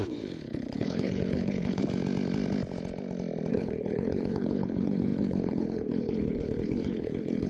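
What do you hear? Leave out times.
Stihl MS661 91 cc two-stroke chainsaw cutting into a white fir trunk. The engine revs up and down over and over, with stretches held steady at full throttle.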